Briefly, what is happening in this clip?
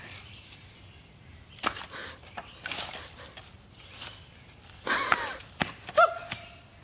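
A woman's wordless vocal sounds with wavering pitch, mixed with scuffs and light knocks of her body against the wooden rails and the leafy ground as she limbos under and climbs through a trail fence.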